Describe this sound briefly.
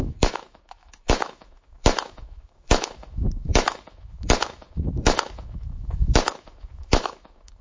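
Semi-automatic gunfire from several AR-15 rifles and a pistol.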